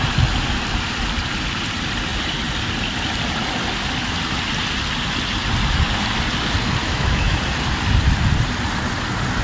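Water running down a wide stepped cascade fountain, a steady even rush of splashing water.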